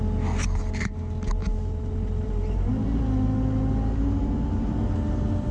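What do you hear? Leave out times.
Kubota mini excavator's diesel engine running, heard from inside the cab.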